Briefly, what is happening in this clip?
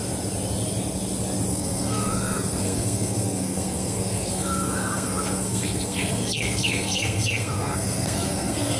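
Birds calling.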